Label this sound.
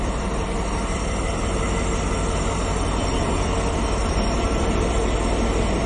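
diesel locomotive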